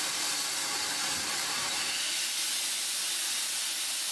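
Steam hissing steadily and loudly from a BR (W) 0-6-0 pannier tank steam locomotive, No. 1638.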